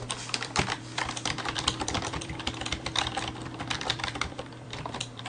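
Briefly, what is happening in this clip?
Typing on a computer keyboard.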